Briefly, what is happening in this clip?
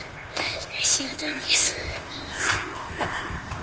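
A girl whispering or speaking very softly, with sharp hissing 's' and 'sh' sounds standing out.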